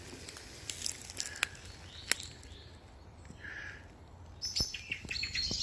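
Wild songbirds calling, a few faint chirps at first, then a livelier run of quickly repeated high notes over the last second or so.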